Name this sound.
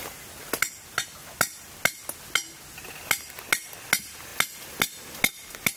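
hammer and chisel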